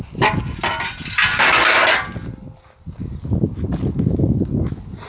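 Knocks and scraping from a broken frame being handled, loudest in a scrape about one and a half seconds in; then a lower rumbling noise.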